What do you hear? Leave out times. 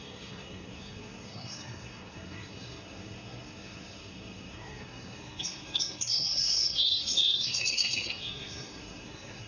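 Forest ambience.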